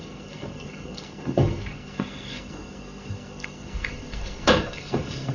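Someone eating by hand: chewing, with scattered small mouth and finger clicks. A sharp knock about four seconds in is the loudest sound, with a smaller one about a second in.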